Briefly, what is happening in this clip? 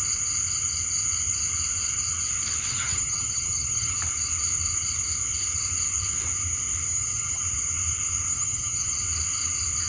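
Night insect chorus.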